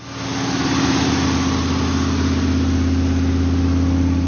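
A vehicle engine running steadily at idle, fading in quickly at the start.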